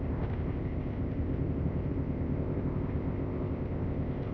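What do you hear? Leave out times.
Vehicle engine running at a steady cruise, mixed with road and wind noise, with a faint steady high whine over it.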